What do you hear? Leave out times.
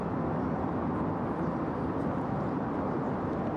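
Steady, even din of city traffic outdoors, with no distinct events standing out.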